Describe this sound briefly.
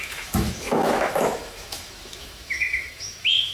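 Ducklings peeping in short high notes, with water splashing and sloshing in shallow water.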